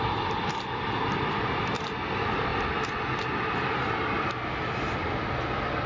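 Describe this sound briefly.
The jet engines of an Air Canada Airbus A220-300, Pratt & Whitney PW1500G geared turbofans, running steadily as the airliner turns on the runway. A whine sits above the broad jet noise and sinks slightly in pitch.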